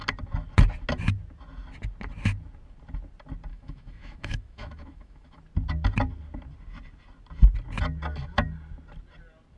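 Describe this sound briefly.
Camera handling noise.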